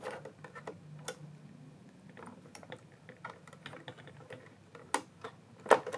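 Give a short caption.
Hands handling small hard plastic parts and packaging of an RC crawler kit: irregular clicks and taps.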